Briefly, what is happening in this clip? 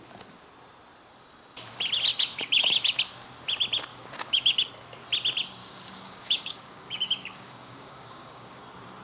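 Several ducklings peeping.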